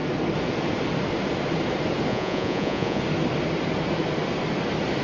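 Steady, loud mechanical noise of large 100 HP vertical electric water pumps running in a pump house, an even rushing hum with no let-up.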